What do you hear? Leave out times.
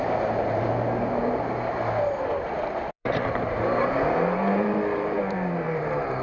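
Off-road vehicle engines running steadily.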